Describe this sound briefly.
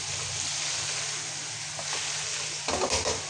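Minced meat with onions and masala sizzling in a frying pan as it is stirred and scraped with a spatula.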